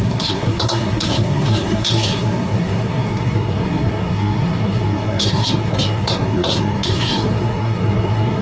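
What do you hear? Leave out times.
Metal spatula scraping and clinking against a wok in scattered bursts as stir-fried food is scooped out onto a plate, over a steady background hum.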